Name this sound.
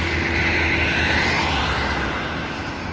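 vehicle engine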